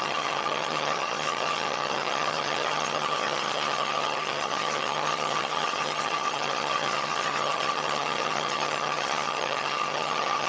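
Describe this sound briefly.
Borewell drilling rig running steadily: a constant loud machine noise with a steady whine over it, no change in pace.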